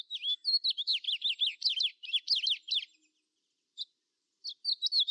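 House sparrows chirping: a quick run of short chirps, each dropping in pitch, that pauses for about a second and a half in the middle and then resumes.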